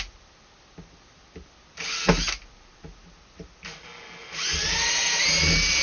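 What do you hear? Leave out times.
Power drill with a 1/4-inch bit boring two holes through the plastic top of an olive barrel.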